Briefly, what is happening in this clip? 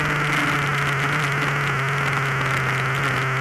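Honda NSR150RR's single-cylinder two-stroke engine running at high revs under heavy wind noise. Its pitch climbs and falls.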